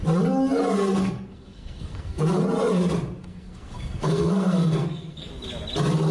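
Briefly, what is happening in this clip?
Male lion roaring.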